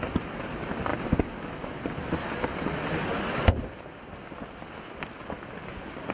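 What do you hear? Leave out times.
Explosive volcanic eruption.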